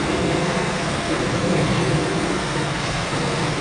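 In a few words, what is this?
ambient noise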